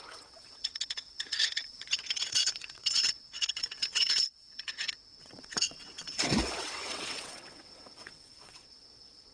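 Metal folding grapnel anchor being opened by hand: its flukes and sliding collar clink and click sharply, with a bright metallic ring, over several seconds. About six and a half seconds in comes one louder thump with a short wash of noise.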